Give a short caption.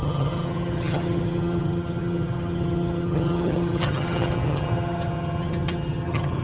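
Mini digger's diesel engine running steadily while its bucket digs a post hole in hard ground.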